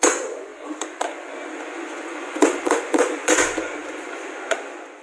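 A thin metal rod knocking on the rim of a plastic paint-bucket lid, about eight sharp, irregular taps, to break the lid's tear-strip seal so the bucket can be opened.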